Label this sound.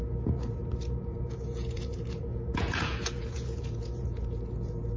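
tissue paper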